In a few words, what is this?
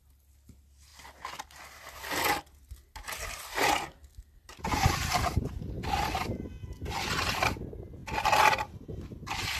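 trowel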